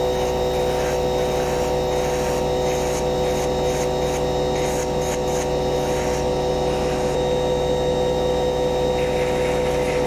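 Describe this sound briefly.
Small rotary tool with a sanding drum running at a steady whine, with a rough rasping that comes and goes as the drum is pressed against padauk wood to shape and smooth a small carving.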